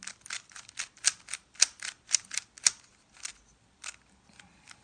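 3x3 Rubik's cube layers clicking as they are turned quickly over and over, about four sharp plastic clicks a second. After about three seconds the clicks thin out to a few softer ones.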